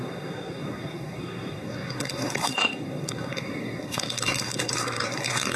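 Small clicks and clatter from hands working a plastic inline switch and its wires. One sharp click comes nearly three seconds in, followed by a run of light clicks and rustling.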